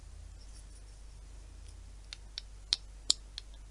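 About five small plastic clicks and taps in the second half, the loudest a little past three seconds in, from handling a loose mineral pigment jar with its black screw cap and sifter lid. A steady low hum runs underneath.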